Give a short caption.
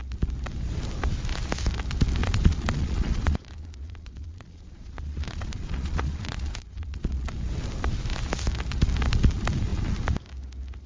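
Low, droning ambient soundtrack under a title card.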